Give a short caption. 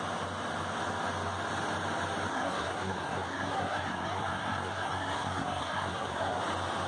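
Heavy diesel truck engines running steadily: a constant low drone under a broad rush of engine and road noise.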